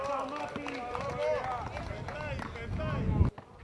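Several high-pitched young voices shouting and calling out over one another. Near the end a loud low rumble swells and cuts off abruptly.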